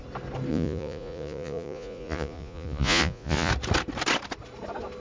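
Scrap circuit boards clattering and scraping against each other as they are shifted by hand in a pile, with a few scattered clicks and the loudest scrapes a little past the middle.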